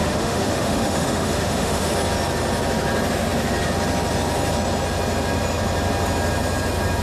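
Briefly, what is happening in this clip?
South Shore Freight diesel-electric locomotives running at low speed, a steady engine rumble with steady high-pitched wheel squeal on the curved track.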